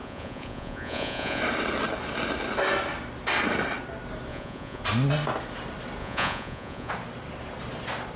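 Dishes and utensils clinking and knocking at a restaurant table, half a dozen separate knocks. A hissing stretch lasts about three seconds, starting about a second in.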